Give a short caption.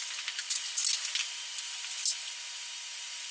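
Scattered light clicks and taps of a wooden straightedge and a metal combination square being set down and shifted on a wooden benchtop, over a faint steady high tone.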